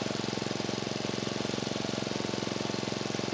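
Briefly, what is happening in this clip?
Honda GC160 single-cylinder four-stroke engine running steadily and evenly, with no load on its bare output shaft.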